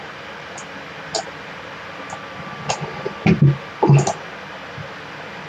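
Computer mouse button clicks: a few faint, scattered clicks, then a louder group of clicks with a dull knock between about three and four seconds in.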